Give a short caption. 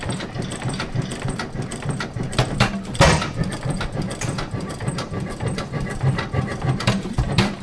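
1910 International Harvester Famous 8 hp single-cylinder hit-and-miss engine running.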